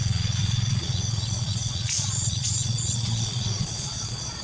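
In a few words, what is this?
insects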